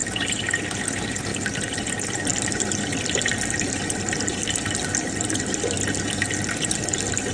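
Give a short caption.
Aquarium filter and air bubbles: a steady fizzing trickle of water with many tiny bubble pops.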